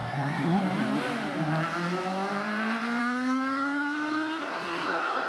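Peugeot 206 rally car's engine under hard driving: the revs waver through a corner, then rise steadily for about four seconds as it accelerates away up the hill.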